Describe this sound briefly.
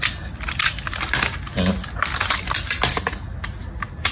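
Irregular sharp clicks, snaps and scrapes of a plastic three-pole circuit breaker being handled and worked at with hand tools, over a low steady hum.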